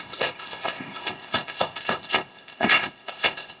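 A deck of tarot cards being shuffled by hand, the cards flicking and slapping against each other in a quick, irregular run of short clicks, the loudest about three seconds in.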